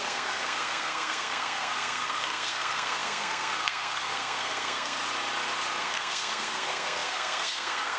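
A steady mechanical drone with a faint low hum, from a small motor running continuously.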